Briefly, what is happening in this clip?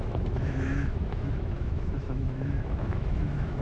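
Wind rushing over the camera's microphone during flight under an open BASE parachute: a steady low rumble.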